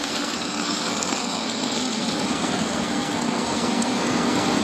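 Indian Railways WAP-7 electric locomotive drawing an express slowly into the platform: a steady hum over rolling wheel noise, growing gradually louder as it nears.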